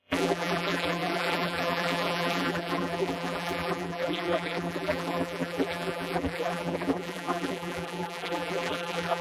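Steady rushing of water from Niagara's Horseshoe Falls pouring over its brink, with wind buffeting the microphone. The sound cuts in abruptly just after the start.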